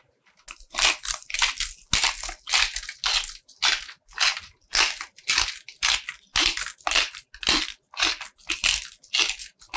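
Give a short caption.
Hand pepper mill being twisted to grind coarse black peppercorns.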